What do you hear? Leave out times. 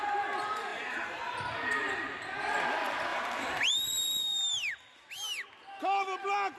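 A basketball bouncing on the gym's hardwood floor during play.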